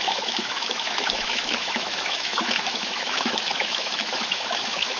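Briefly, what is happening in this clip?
A thin stream of water running steadily off a wooden edge and splashing over hands and leaves being rinsed under it, with small scattered splashes and taps.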